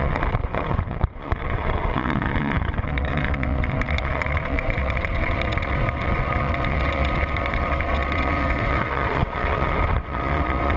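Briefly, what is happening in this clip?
A 2004 Porsche 911 GT3 (996)'s 3.6-litre flat-six heard from inside the cabin at track speed, with wind and road noise.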